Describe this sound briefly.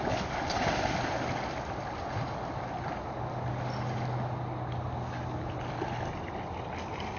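Water splashing from a dog paddling in a pond, with wind on the microphone.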